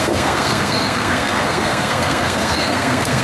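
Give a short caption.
River water running over rocks: a steady rushing, with a few faint clicks.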